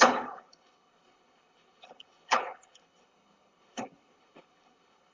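Three sharp knocks, the first the loudest, as the top-wing post pieces are fitted onto the top of a sprint car's roll cage.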